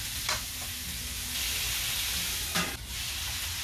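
Pork ribs sizzling in hot oil in a metal wok as they are sautéed, with a metal ladle scraping and knocking against the pan three times as they are stirred, the last knock near the end the loudest.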